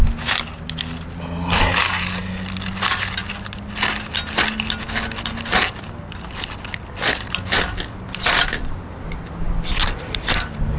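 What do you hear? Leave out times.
Ferrocerium rod scraped with a striker again and again, an irregular string of short, sharp scrapes throwing sparks to light tinder in a wood stove.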